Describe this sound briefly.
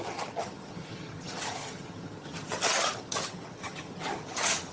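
Cardboard being folded and handled: flaps bent in along score lines and pushed across the countertop, in irregular rustles and scrapes.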